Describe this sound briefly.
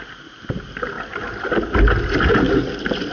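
Seawater splashing and churning over a waterproof action camera in breaking surf, with wind buffeting the microphone.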